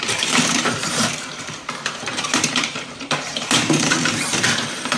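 Toy cars being pushed, set down and knocked together on a tabletop inside a derby-arena playset: irregular light clicks and clatters.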